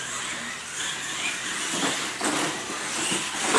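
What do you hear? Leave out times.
Radio-controlled monster truck driving over wooden ramps on a concrete floor: its motor and gears whine and rev up in short rises.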